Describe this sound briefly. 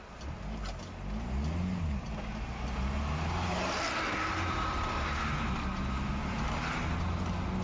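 Road and tyre noise of a car travelling along a highway, with oncoming vehicles rushing past now and then.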